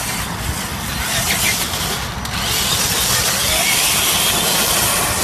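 Wind rumbling on the microphone while a Traxxas TRX-4 RC truck drives over a gravel path. From about two and a half seconds in, a hiss of its tyres on loose stones grows louder, with a faint rising motor whine around three and a half seconds in.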